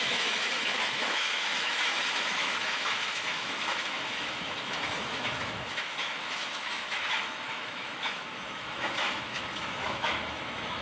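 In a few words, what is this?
wrecking ball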